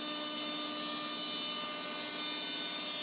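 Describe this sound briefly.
CNC router spindle spinning up.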